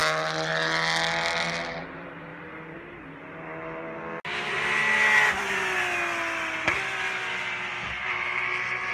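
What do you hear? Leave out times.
Racing cars' engines at high revs passing on the circuit one after another, each engine note rising as the car accelerates and falling away as it goes by.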